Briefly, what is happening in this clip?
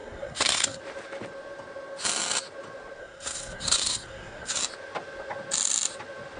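Abrasive chop saw cutting steel square tubing.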